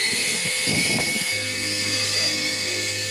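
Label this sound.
computer fan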